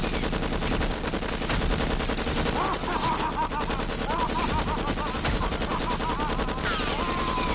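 Tommy gun (Thompson submachine gun) fire, a long unbroken burst of rapid shots. A man laughs loudly over the gunfire from about two and a half seconds in.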